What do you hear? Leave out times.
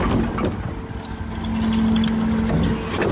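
Diesel garbage truck working.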